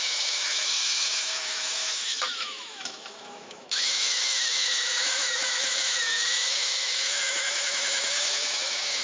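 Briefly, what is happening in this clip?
Angle grinder dressing the torch-cut edge of a thick steel plate held in a vise, with a steady whine.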